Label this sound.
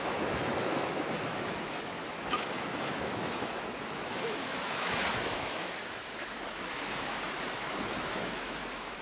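sea waves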